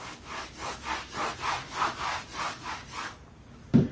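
A chalk blackboard being wiped with a hand-held eraser: about a dozen quick back-and-forth rubbing strokes, three to four a second, stopping a little over three seconds in.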